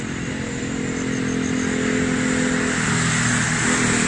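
A motor engine running steadily, its note shifting about three seconds in.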